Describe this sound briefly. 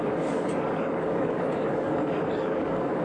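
Steady airliner cabin noise at altitude, heard inside the cabin: a constant rush of airflow and jet engine drone with a steady hum, unchanging throughout.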